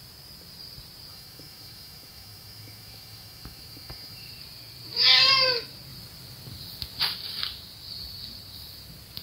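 A young grey tabby cat meows once, about four and a half seconds in: a single call of a little over half a second that rises and then falls in pitch. It is a hungry cat asking for food.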